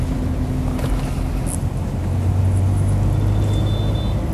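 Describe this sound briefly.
Engine and road noise heard inside the cabin of a BAIC BJ40 L SUV on the move.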